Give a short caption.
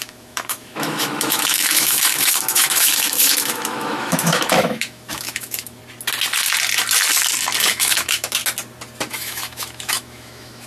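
Plastic packaging of HP 64 setup ink cartridges crinkling as it is torn open by hand, in two long spells of crackling with scattered lighter rustles and clicks around them.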